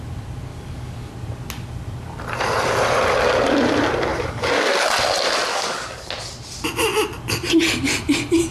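A rushing noise that builds for a couple of seconds, then a loud burst about four and a half seconds in as the plastic toy castle is knocked over. A quick run of short laughs follows near the end.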